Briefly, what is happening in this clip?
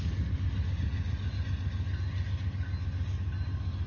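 GE P42DC diesel locomotive pulling a passenger train out of a station.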